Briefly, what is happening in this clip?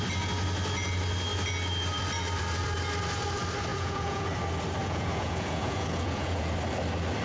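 A CSX freight train's locomotive horn blows a long chord.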